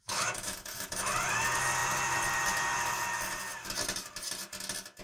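A small electric power tool running with a rough rasping noise. A high whine rises about half a second in, holds steady, and dies away around three and a half seconds in.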